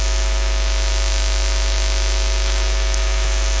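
Steady low electrical mains hum on the recording, unchanging throughout, with no handling noises heard.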